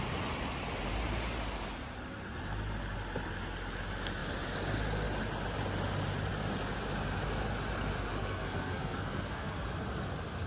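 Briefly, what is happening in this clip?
Vehicles driving through deep, fast-flowing floodwater at a ford.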